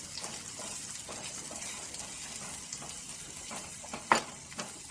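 Sliced onions sizzling in oil in a non-stick frying pan as they are lightly fried, stirred with a spatula that scrapes and taps against the pan now and then; the sharpest tap comes about four seconds in.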